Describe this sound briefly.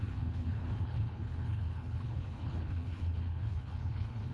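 Double-stack container well cars of a BNSF intermodal train rolling past close by: a loud, steady low rumble of steel wheels on the rails.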